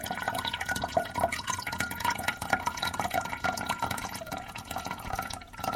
Sound effects > Natural elements and explosions
tap water 1
water is poured into a glass from the tap. Recorded on the zoom H1n recorder
stream, water, trickle